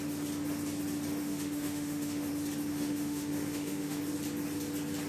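Milking machine running in a milking parlour: a steady mechanical hum from the vacuum system, with faint, evenly repeated clicks above it.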